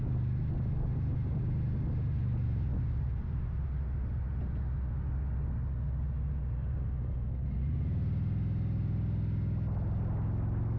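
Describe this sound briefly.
Harley-Davidson V-twin engine running steadily on the move.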